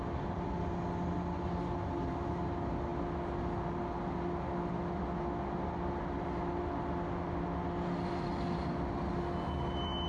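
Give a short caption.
Steady hum of a stationary electric train's onboard equipment while it stands at a station waiting to depart.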